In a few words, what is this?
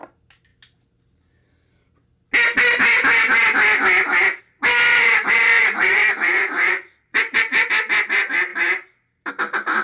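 duck call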